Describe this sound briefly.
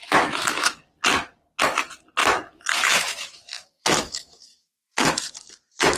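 Headlamp-set packaging being handled and unwrapped: a string of irregular knocks and crackles.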